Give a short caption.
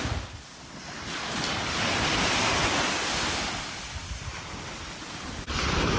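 Small sea waves breaking and washing up a sand-and-shingle beach.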